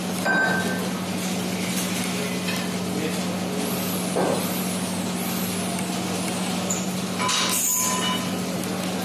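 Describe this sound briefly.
Steady low hum of a running laboratory stability chamber, with a few sharp clicks and knocks over it.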